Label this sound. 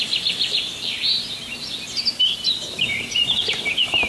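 kitchen utensils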